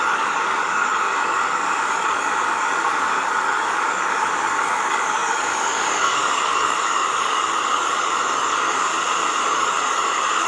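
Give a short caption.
Waldner BioTech Single electric grain mill running steadily while grinding amaranth into flour: an even, loud, hissing whir of motor and grinding.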